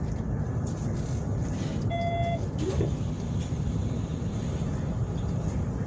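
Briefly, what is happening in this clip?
Hanshin 9300 series electric train running, a steady low rumble of wheels on rails.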